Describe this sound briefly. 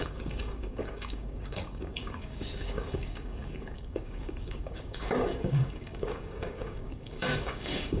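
Close-up eating sounds: chewing and mouth sounds as mutton curry and rice are eaten by hand, with light clinks and scrapes of plates and cutlery.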